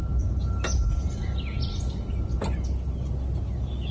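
Steel rails of a railroad crossing diamond creaking from thermal expansion: two sharp clicks, about two seconds apart. Birds chirp throughout with short downward-sweeping calls over a low steady rumble.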